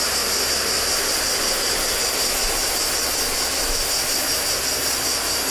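Steady hiss of recording noise with a low hum underneath, and a few faint soft scuffs in the middle.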